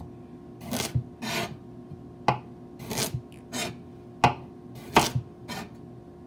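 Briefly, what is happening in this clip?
Chef's knife chopping carrots into chunks on a plastic cutting board.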